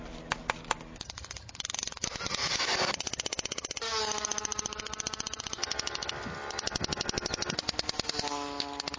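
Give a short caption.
A run of short metalworking sounds on a motorcycle brake disc: a power tool cutting the steel with a steady high hiss.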